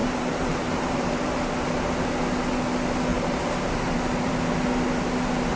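Kruger commercial axial exhaust fan running steadily at speed: a constant rush of moving air with a steady hum.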